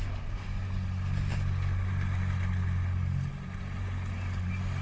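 Small motorboat's engine running steadily under way, a low steady hum that dips briefly about three and a half seconds in, over a hiss of wind and water.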